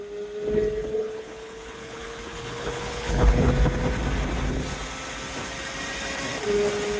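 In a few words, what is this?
car engine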